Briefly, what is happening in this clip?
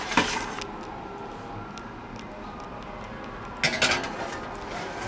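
Metal baking sheet and oven rack clanking as the tray is slid into an oven.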